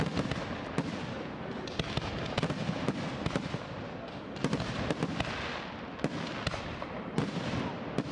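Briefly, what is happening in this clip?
Aerial firework shells bursting in quick, overlapping succession.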